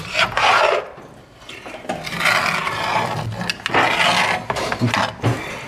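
Stirring spoon scraping across the bottom of a cast-iron Dutch oven through thick tomato sauce, in three long rasping strokes with a few light knocks after them.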